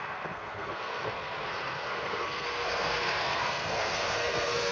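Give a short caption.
Regional jets' twin rear-mounted turbofans (GE CF34) on landing approach, passing low overhead.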